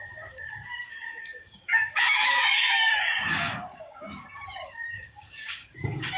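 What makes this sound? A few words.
rooster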